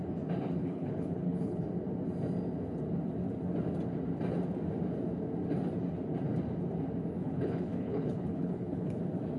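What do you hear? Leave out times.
Cabin noise inside a JR East E231 series electric commuter train running at speed: a steady low rumble of the wheels on the rails, with occasional faint clicks.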